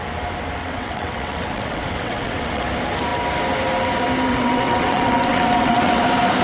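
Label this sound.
freight train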